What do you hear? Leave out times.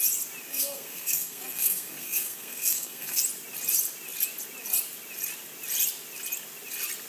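Desktop label-stripping machine running.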